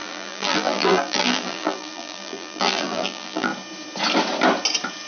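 A spoon stirring thick carrot halwa and dried fruit in a cooking pan, scraping against the pan in several short strokes with pauses between.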